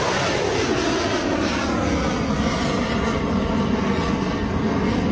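Missile launched from a warship: the rocket motor gives a loud, steady roar with a slowly sweeping, whooshing tone.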